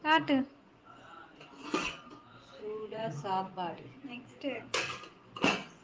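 Stainless steel plates and pot lids clinking and clattering as they are handled, with a sharp clank about one and a half seconds in and two louder clanks near the end.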